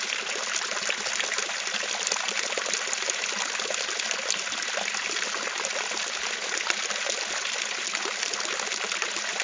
Water Stream - Small Fountain - Close Recording (loop)
Gear : Zoom H5